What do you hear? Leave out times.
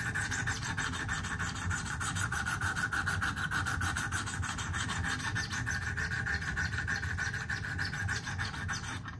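Abrasive stones of a Wicked Edge guided sharpener scraping back and forth along a clamped pocket knife's recurve blade in rapid strokes, grinding out chips in the edge.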